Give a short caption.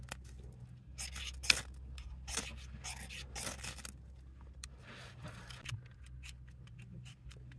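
Birch bark being scraped: a series of faint, irregular rasping strokes as it is shaved and struck with a ferro rod for sparks to light it.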